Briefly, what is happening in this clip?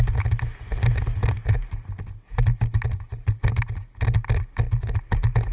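Wind buffeting a helmet-mounted camera's microphone during a fast downhill mountain-bike descent on a dirt trail, a loud deep rumble with many short knocks and rattles as the bike runs over bumps.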